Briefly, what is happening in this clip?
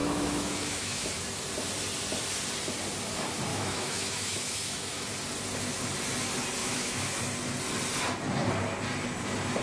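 Steel rolling mill running with a steady hum.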